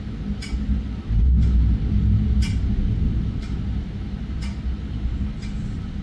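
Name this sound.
thunder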